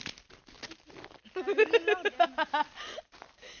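Clothing fabric rustling and rubbing against the phone's microphone, with a child's high voice in short choppy bursts for about a second in the middle.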